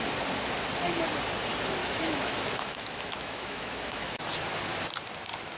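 Steady rushing of a creek's running water, with faint voices underneath. The rush drops off abruptly near the end, leaving a few light clicks.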